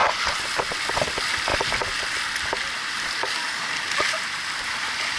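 Water rushing with a steady hiss as an inner tube slides through a water-slide bowl. Many short splashes run through it.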